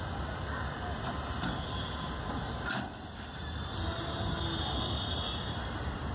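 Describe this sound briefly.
Container freight train wagons rolling past with a steady low rumble.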